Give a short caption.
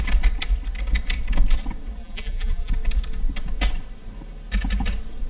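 Typing on a computer keyboard: runs of quick keystrokes.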